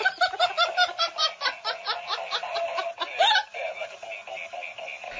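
Laughter: a rapid run of short, pitched 'ha' pulses, about five a second, ending in a rising squeal about three and a half seconds in.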